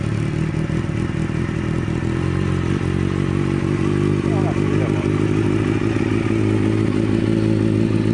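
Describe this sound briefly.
Kawasaki ZX-6R 636 inline-four motorcycle engine idling steadily through an aftermarket S2 end-can silencer.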